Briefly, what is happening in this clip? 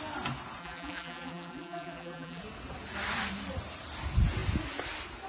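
Steady high-pitched chorus of insects.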